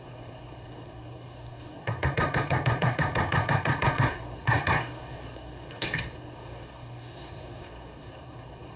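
Essential oil bottle being emptied out over a plastic mixing bowl: a rapid run of about fifteen even knocks lasting about two seconds, then two single knocks.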